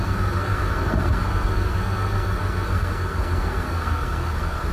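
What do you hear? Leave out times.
UAZ-469 off-road vehicle's engine running steadily at low revs while the vehicle is winched slowly up a snowy slope.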